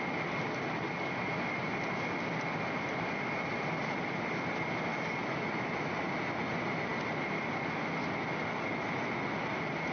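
Steady in-flight cabin noise of a Boeing 777-300ER: an even rush of air and engine noise with a steady high whine.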